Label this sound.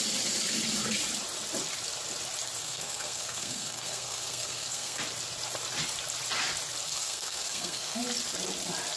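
water tap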